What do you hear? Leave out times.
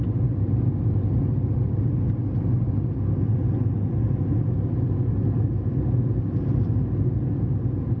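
Steady, loud airliner engine and airflow noise heard inside the passenger cabin as the plane climbs after takeoff. It is an even, unbroken drone with most of its weight in a low rumble.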